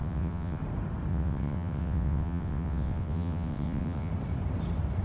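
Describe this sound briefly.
Steady low rumble of road traffic with a faint engine hum.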